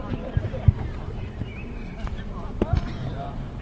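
Shouts of footballers on an outdoor pitch, with several sharp thumps, the loudest in the first second.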